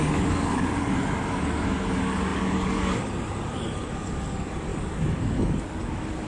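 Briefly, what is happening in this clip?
Road traffic noise heard while riding a bicycle along a city road.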